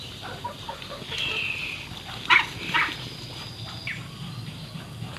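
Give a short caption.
Chickens, roosters and hens, giving short, scattered calls and squawks around a feed bowl.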